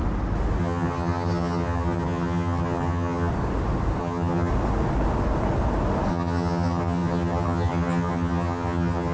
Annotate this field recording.
woodpecker begins his work, the city, the country & me: february 8, 2012